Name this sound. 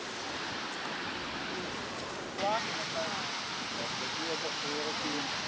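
rushing noise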